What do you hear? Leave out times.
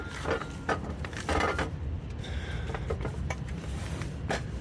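Knocks and rattling clatter of a metal folding step stool being handled and set down.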